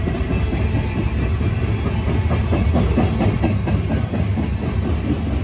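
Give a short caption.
CSX coal freight train rolling past with a steady low rumble.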